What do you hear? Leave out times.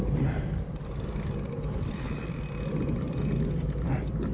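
Jet ski engine idling steadily, under a haze of water and wind noise.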